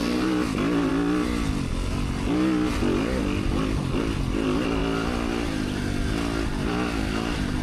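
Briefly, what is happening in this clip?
Dirt bike engine being ridden hard.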